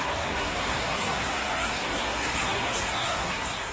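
Outdoor ambience: a steady background hiss with small birds chirping repeatedly in short, high calls, fading out at the end.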